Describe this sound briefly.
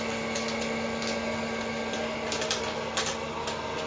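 Hot-air popcorn popper running with a steady fan hum while the kernels pop.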